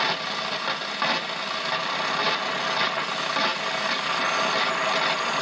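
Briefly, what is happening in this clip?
Medium-wave AM radio static hissing and crackling from a Sony tuner being swept between stations, with a chuh-chuh interference from the stepper motor turning its tuning knob.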